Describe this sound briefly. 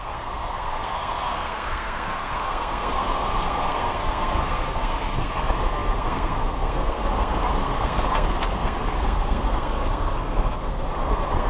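New-model Suzuki Jimny driving along: a steady rumble of engine and tyres on the road.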